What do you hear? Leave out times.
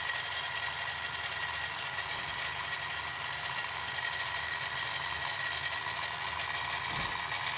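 Harbor Freight 44991 mini mill running steadily with a high whine as a 1/8-inch four-flute end mill plunges through and cuts a slot in aluminum.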